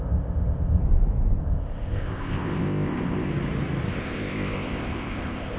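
A low rumble for about two seconds, then street traffic noise: cars and a motor scooter passing on the road.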